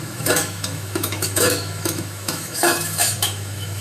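Stainless-steel tiffin-box lid being pried up and lifted off with a flat metal utensil: a series of sharp metallic clinks and scrapes of steel on steel, with the loudest knock near the end.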